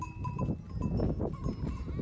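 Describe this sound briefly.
Cattle moving about with bells clinking and jangling, over a heavy low rumble.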